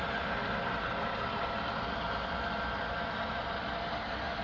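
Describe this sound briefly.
HO scale model locomotive's sound decoder playing a locomotive engine running steadily, heard through the model's small speaker.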